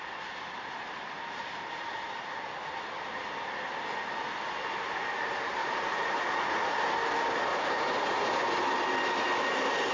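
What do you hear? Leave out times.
EP20 electric locomotive approaching and passing at speed.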